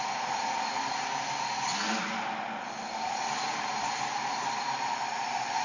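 Quadcopter in flight, its four 910kv brushless motors spinning 10-inch APC propellers: a steady whirring hum with a high whine on top, swelling briefly about one and a half seconds in.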